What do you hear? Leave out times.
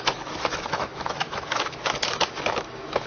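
Funko Pop cardboard box and its clear plastic insert handled and pulled apart: an irregular run of sharp crackles and clicks.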